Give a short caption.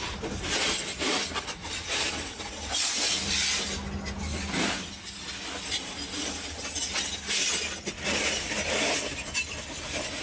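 Broken sheet glass clinking and crashing as it is shovelled into a metal wheelbarrow.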